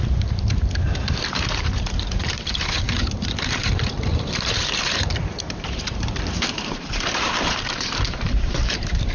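Tree-climbing spikes and boots biting and scraping into tree bark during a climb, with the crackle and crunch of bark and dry twigs throughout and two longer scraping rushes about four and a half and seven seconds in.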